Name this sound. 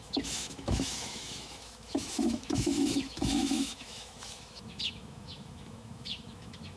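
knife chopping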